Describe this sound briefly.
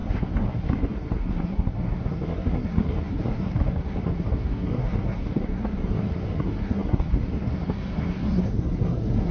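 Rover 3.9-litre V8 with twin turbochargers running steadily as the buggy drives along a gravel track, with wind buffeting the microphone.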